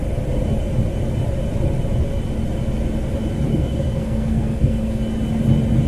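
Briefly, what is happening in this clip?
KC-135 Stratotanker's F108 turbofan engines heard from inside the cabin: a loud, steady rumble with a droning hum.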